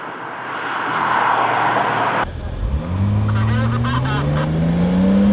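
Car on a race circuit. Tyre and road noise swells as it corners. Then, after a cut, an engine accelerates steadily, its pitch rising, with short tyre squeals over it.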